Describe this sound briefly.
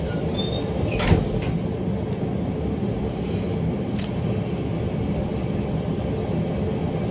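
Steady low hum of room tone.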